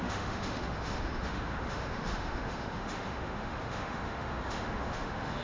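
Steady outdoor background of wind and traffic noise, with brief high bird chirps about half a second in, again around two seconds in, and a longer chirping near the end.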